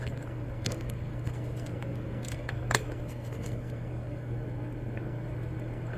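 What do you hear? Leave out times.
A steady low background hum with a few sharp, isolated clicks.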